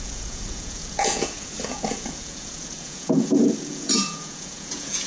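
Chicken and vegetables sizzling gently in a stainless steel sauté pan over low heat, with a few sharp clinks and knocks of a spoon about a second in and a quick run of them three to four seconds in as it is tapped and set down in a bowl.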